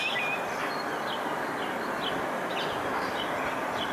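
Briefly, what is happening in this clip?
Boeing 747-400 freighter jet climbing out.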